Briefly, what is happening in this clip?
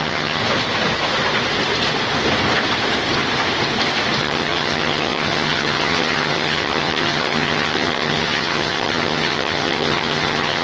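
Heavy hail mixed with rain pelting the ground and the garage roof overhead: a loud, dense, unbroken patter of countless hailstone impacts.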